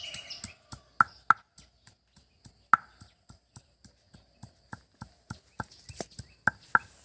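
Peeled ginger being crushed with a hand-held stone pounder on a wooden chopping board: a run of sharp knocks, about three or four a second, some much louder than others.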